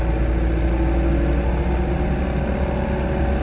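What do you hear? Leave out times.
Inside the cabin of an Optare Solo SR midibus on the move: the engine and driveline drone steadily.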